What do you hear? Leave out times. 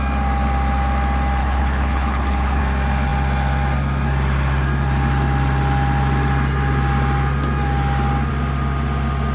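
Kubota compact tractor's diesel engine running steadily while it works a backhoe, with a higher whine that cuts in and out repeatedly.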